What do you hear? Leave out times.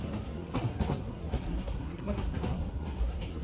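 Passenger train running along the line: a steady low rumble with many irregular clicks and knocks from the wheels over the rails, a rough ride on track that is in poor condition.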